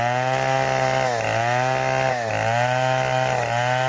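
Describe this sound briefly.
Chainsaw running at high revs.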